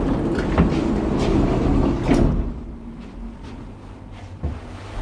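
Lift car's sliding doors closing after a button press on the car panel, ending with a knock about two seconds in as they shut, then a quieter steady background.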